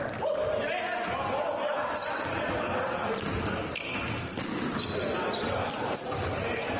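The echoing live sound of an indoor basketball game: a ball being dribbled, sneakers squeaking in short high chirps on the gym floor, and players' voices, all in a large hall.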